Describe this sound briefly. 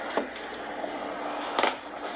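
Dishes being handled on a kitchen table: about four sharp clinks and knocks.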